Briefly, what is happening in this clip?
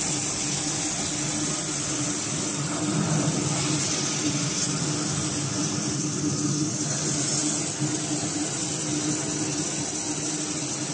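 Machinery of a popcorn production line running: a steady mechanical hum from electric motors.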